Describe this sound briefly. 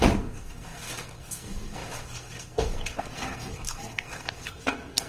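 A couple of dull knocks.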